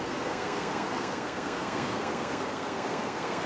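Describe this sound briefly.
Swollen, fast mountain river rushing and churning in white water below a footbridge: a loud, steady rush of water.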